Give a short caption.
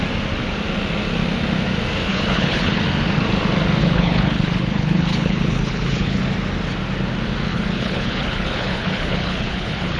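A column of maxi-scooters and motorcycles riding past one after another, their engines rising and falling as each goes by.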